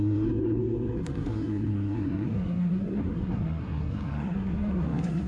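Lamborghini supercar engine running at low speed just ahead, a deep drone whose pitch rises a little and falls back over the first couple of seconds, then holds steady.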